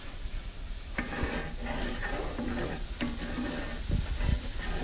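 Wooden spoon stirring and scraping through butter and white wine sizzling as it reduces in a stainless skillet and a cast-iron skillet, with a few light knocks of the spoon against the pan.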